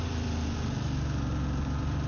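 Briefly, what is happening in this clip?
The 850 hp 1968 Firebird drag car's engine heard from inside the cabin: a loud low idle.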